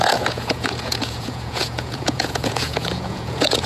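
Plastic storage container being handled and its lid pressed shut: a loud snap about a third of a second in, then scattered lighter plastic clicks and crinkles.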